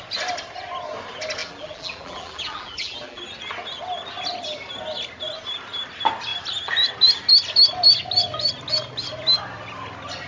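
Ducklings peeping: fast runs of high, evenly repeated peeps at the start and again from about seven to nine seconds in, with softer peeping between.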